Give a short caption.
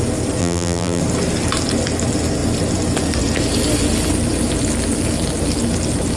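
Octopus and chickpeas in a hot clay pan sizzling steadily.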